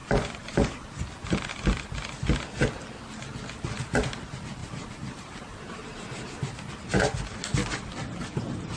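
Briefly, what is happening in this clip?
A sharp kitchen knife cutting slowly through rolls of butter-brushed filo dough.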